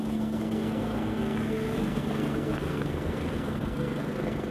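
MBB/Kawasaki BK117 twin-turbine helicopter lifting off and climbing away. A steady engine whine sits over the low, pulsing beat of the rotor.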